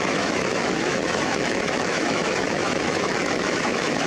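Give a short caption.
Steady rain falling on foliage: an even, unbroken hiss.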